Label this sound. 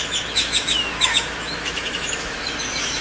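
bird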